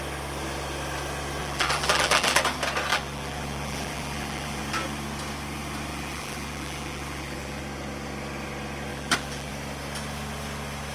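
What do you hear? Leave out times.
Kubota B2601 compact tractor's three-cylinder diesel engine running steadily under loader work, with knocks and clattering as the stump bucket digs and strikes dirt and roots.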